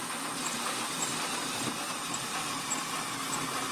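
Cordless drill with a large hole saw cutting through a van's sheet-metal body panel: a loud, steady grinding cut that starts and stops suddenly.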